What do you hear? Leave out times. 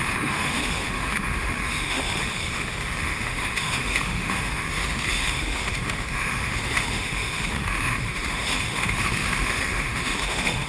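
Steady wash of choppy water and wind against a kayak being paddled, with a few sharper splashes.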